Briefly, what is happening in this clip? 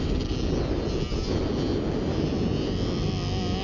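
Off-road vehicle engines running and revving, their pitch rising and falling.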